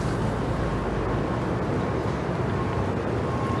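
Steady outdoor background noise, a low even rumble with no distinct events, typical of wind on the microphone and distant traffic.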